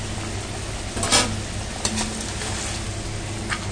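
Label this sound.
spatula stirring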